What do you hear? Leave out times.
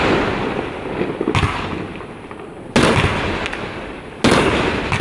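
Jail Break firework shooting a long string of aerial bursts.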